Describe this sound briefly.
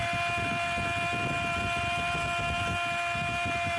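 A Brazilian football commentator's long drawn-out "gooool" shout, one note held at a steady pitch, over stadium crowd noise.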